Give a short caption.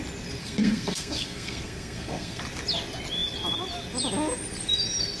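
Domestic chickens clucking faintly.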